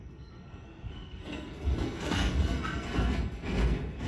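Freight train's container wagons braking to a stop. From about one and a half seconds in come high brake squeal and a run of heavy clunks and grinding, which die away as the train halts near the end.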